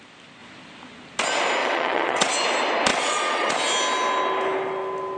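Glock 43 9mm pistol fired four times at a steady pace, starting about a second in. Struck steel targets answer with a metallic clang, and their ringing tones hang on after the last shot.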